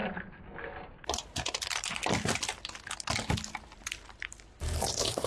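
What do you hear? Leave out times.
A car tyre slowly rolling over and crushing a series of small objects: plastic syringes, soft red objects and Rubik's cubes. It gives clusters of sharp cracks, snaps and crunches as the plastic breaks, with short quieter gaps between them.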